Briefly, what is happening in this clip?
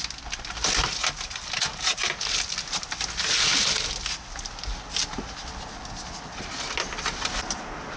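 Hands working in a car interior: scattered clicks and knocks of plastic and metal parts as a car stereo and console pieces are handled.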